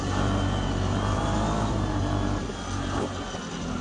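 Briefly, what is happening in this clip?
CFMOTO CForce 850XC ATV engine, a V-twin, running under load as the quad crawls through deep snow on Camoplast Traxion tracks, its pitch rising and falling with the throttle.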